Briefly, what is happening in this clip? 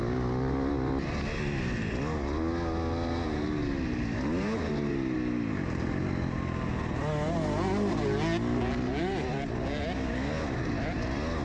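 Motocross bike engine, heard onboard, revving up and down again and again as the rider accelerates, shifts and backs off around a dirt track.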